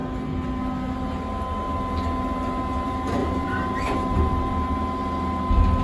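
Otis elevator cab ventilation fan running with a steady hum, loud enough to drown out the drive motor while the car travels up. A low thump near the end.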